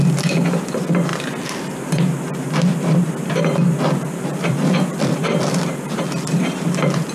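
A crusty bread roll being sawn open with the large blade of a Victorinox Ranger pocket knife: back-and-forth strokes with short, irregular crackling crunches of the crust, several a second.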